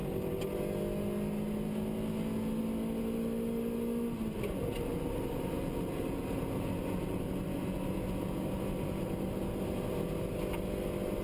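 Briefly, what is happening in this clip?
Racing car's engine heard from inside the cabin at full throttle, its pitch climbing slowly as the car gathers speed.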